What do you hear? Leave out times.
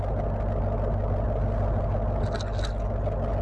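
Diesel train engine running steadily with a loud, even low hum.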